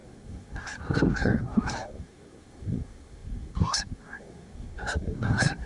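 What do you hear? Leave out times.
Canada geese honking repeatedly as flocks fly over.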